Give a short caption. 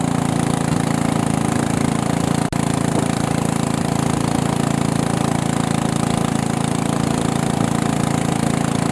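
Small engine of a wooden river longboat running steadily at speed.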